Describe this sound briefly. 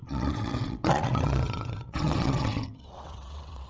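Lion roaring.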